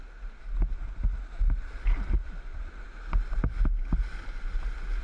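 River rapids rushing and splashing right around a camera at the water's surface, with a steady low rumble of water buffeting the microphone and scattered short splashes.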